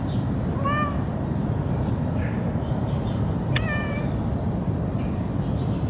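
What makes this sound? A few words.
cat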